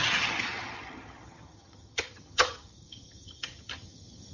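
The tail of a Rossi RB22M .22 WMR rifle shot dying away, then a few sharp, irregular clicks as the rifle's bolt is worked to eject the case and chamber the next round.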